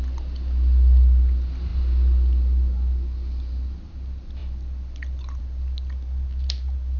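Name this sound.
keyboard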